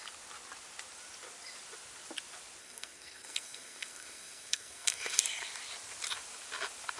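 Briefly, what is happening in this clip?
Crunchy bites and chewing of deep-fried battered shrimp and chicken: scattered sharp crunches.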